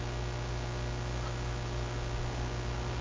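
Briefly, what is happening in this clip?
Steady low electrical hum over an even hiss, unchanging throughout, coming from the recording setup rather than any event in the scene.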